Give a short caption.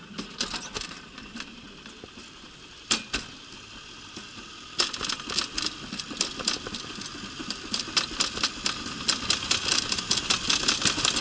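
Summer toboggan sled running down a steel-trough alpine slide, rattling in rapid clicks over a rushing noise.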